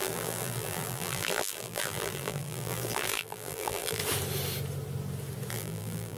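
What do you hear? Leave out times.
Steady low hum with a few faint clicks and knocks.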